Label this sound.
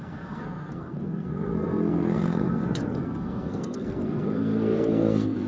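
vehicle engine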